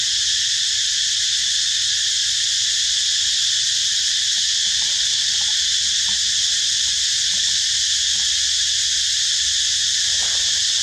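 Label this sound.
insects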